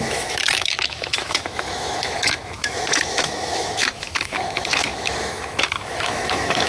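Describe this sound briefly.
Helinox Chair One camp chair being unpacked and assembled: irregular sharp clicks and clacks of its shock-corded aluminium frame poles, with rustling and crinkling of the packing and stuff sack.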